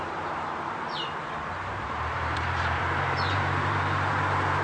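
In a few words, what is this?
bird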